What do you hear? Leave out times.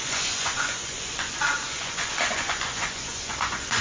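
Small plastic pieces of a pink toy makeup set clicking and tapping as they are handled in their plastic case. There are a few light clicks scattered through.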